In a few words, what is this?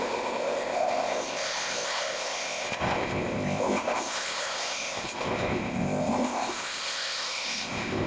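car engine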